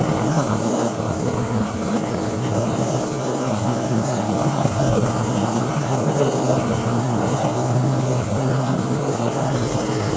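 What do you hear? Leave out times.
A four-wheel-drive vehicle's engine running steadily as it drives slowly along a rough, stony dirt track, with its tyres rolling over loose stones.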